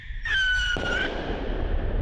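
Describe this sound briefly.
Funke three-stage 'Triller' rocket screeching as it climbs: a string of shrill whistles with short gaps between, each sliding slightly down in pitch.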